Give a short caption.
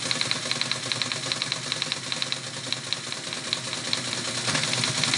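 ASR-33 Teletype printing an octal memory dump: a rapid, steady clatter of characters being struck onto the paper line after line, over the steady hum of its running motor.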